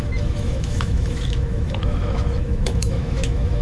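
Scalpel blade trimming a small hard kit part by hand, giving a few short sharp clicks and scrapes as it cuts, over a steady low background hum.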